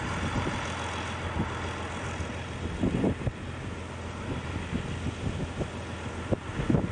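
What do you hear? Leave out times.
V12 twin-turbo diesel engine of a 12-wheel ACO 600 tractor running steadily, with gusts of wind buffeting the microphone.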